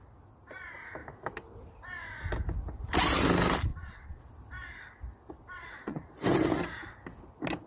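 Cordless drill-driver with a T27 Torx bit spinning in two short runs, about three and six and a half seconds in, backing out the screws of an air filter housing lid. A bird calls repeatedly between the runs.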